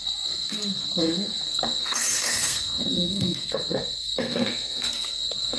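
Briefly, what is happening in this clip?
Crickets chirring in a steady high drone, with scattered clinks of plastic plates and spoons handled at the table and a few brief soft vocal sounds.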